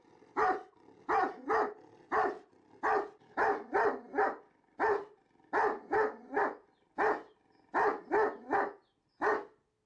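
Large dog barking repeatedly, deep barks coming in quick runs of two to four, with a short break shortly before the last pair.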